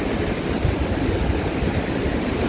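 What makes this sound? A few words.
river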